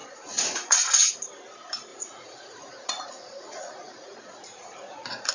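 Steel slotted spoon scraping and clinking against a nonstick kadhai as grated carrots frying in ghee are stirred, in irregular strokes with the loudest scrapes about half a second in, and a few short metal clicks near the end.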